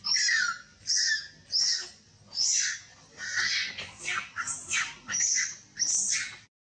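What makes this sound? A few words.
monkey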